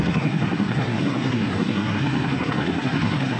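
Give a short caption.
Boeing CH-47 Chinook tandem-rotor helicopter running loud and steady: a rapid low beat from its rotors under a high turbine whine.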